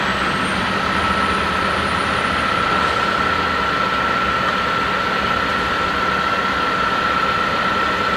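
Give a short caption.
Gehl telehandler's diesel engine running steadily, with a steady high whine over it and a few brief clicks.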